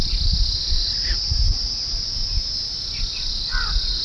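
Steady, high-pitched chirring of an insect chorus, unbroken throughout, over a low rumble.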